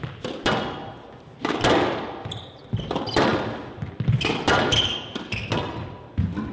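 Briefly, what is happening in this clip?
Squash rally.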